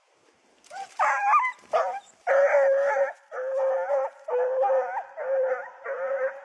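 A hunting hound baying as it chases a hare: after a quiet second and a half, a run of loud, drawn-out bays, about one a second.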